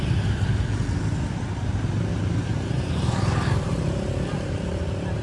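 Street traffic: a steady low rumble of road noise, with a vehicle passing by, its sound swelling and fading about two and a half to three and a half seconds in.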